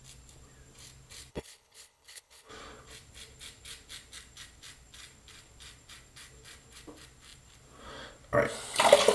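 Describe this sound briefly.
Double-edge safety razor scraping through lathered stubble on the neck, a steady run of faint, rapid scratchy strokes.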